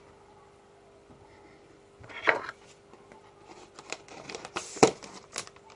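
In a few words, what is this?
plastic bag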